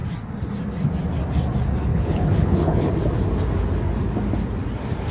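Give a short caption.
A sanding block rubbed back and forth over wood-glue-soaked fabric stretched on a curved wooden shield, pressing out wrinkles and air bubbles.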